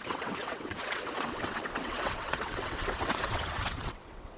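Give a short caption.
Rushing river water with close splashing and crackling in the shallows.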